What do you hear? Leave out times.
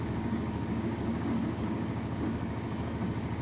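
Cummins ISC inline-six diesel engine of a 1999 NovaBus RTS transit bus running at a steady drone, heard from inside the bus.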